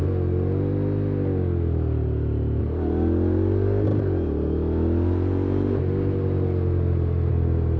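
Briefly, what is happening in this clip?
Honda NC750X's parallel-twin engine through its stock exhaust, heard from on board while riding: it revs up and eases off again and again, its pitch rising and falling, with several quick gear changes.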